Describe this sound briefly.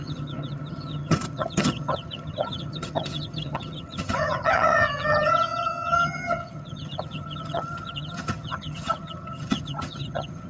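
Newly hatched chicks peeping continuously in quick high chirps.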